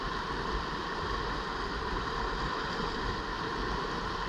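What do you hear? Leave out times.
Steady rush of river whitewater pouring over a rock ledge in a small rapid.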